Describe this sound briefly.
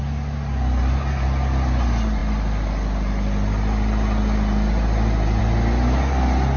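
Heavy-equipment diesel engine running loud and steady under working load.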